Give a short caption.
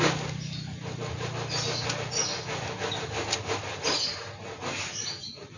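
Thin clear plastic packaging crinkling and rustling as hands pull a kitchen knife and a stainless steel cheese grater out of their bags, with many small crackles throughout.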